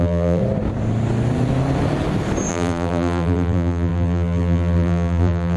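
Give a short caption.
Subaru Impreza's flat-four boxer engine running as the car drives along.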